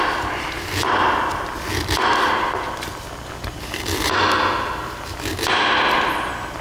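Chef's knife mincing ginger on a wooden cutting board: single knocks of the blade on the board, about one a second and unevenly spaced.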